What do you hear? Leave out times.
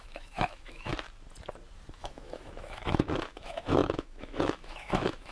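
A person chewing and crunching mouthfuls of crushed sweet ice: a steady run of quick, crisp crunches that goes on without a break.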